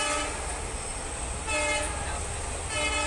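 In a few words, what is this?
train horn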